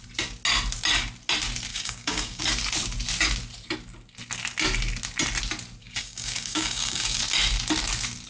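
Metal spoon stirring and scraping onions, garlic and tomato paste in a hot stainless steel frying pan, with the food sizzling. Irregular scrapes and clinks of spoon on pan come every fraction of a second.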